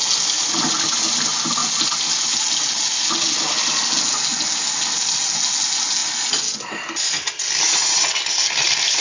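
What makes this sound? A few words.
faucet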